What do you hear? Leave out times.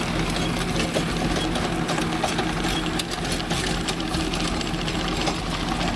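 Mahindra 605 tractor's diesel engine running steadily at a constant pitch, driving a rotavator through the soil.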